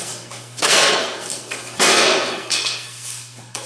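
Two loud crashes about a second apart: a painted canvas on its wooden stretcher frame being slammed down to smash it, each crash trailing off briefly.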